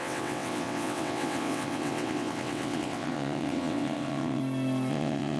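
Engine of a turbocharged Nissan Maxima with a VQ35 V6, held at steady revs and then settling to lower steady revs about three and a half to four and a half seconds in.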